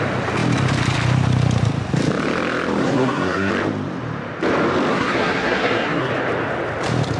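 Dirt bike engine running hard under throttle, loud and close. About halfway through it drops off briefly, then picks up again.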